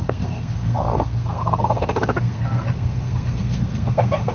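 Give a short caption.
Chickens clucking in a few short, soft calls over a steady low hum.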